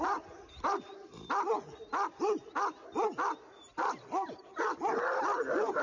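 Dogs barking repeatedly, about two to three barks a second. The barks overlap more densely around five seconds in.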